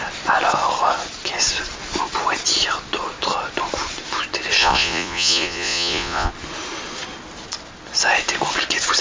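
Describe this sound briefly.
A man whispering in French in short phrases, with brief pauses between them.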